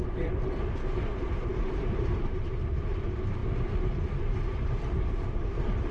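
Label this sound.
bus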